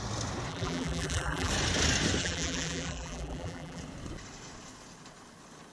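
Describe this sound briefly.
A vehicle passing on the dirt road.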